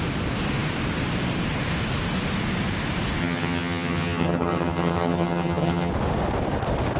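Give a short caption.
Steady drone of a jump plane's engine and propeller heard inside the cabin.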